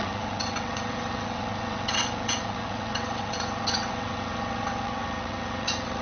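A metal spoon clinking and tapping against a small bowl about a dozen times at irregular intervals as whisked yogurt is scraped out into a pan. Under it, a steady hum from a generator running in the background.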